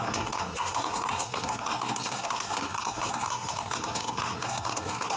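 Many horses walking on a stone-paved street, their hooves clip-clopping in a dense, uneven clatter of overlapping hoofbeats.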